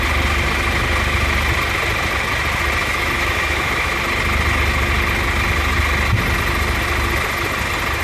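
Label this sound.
engine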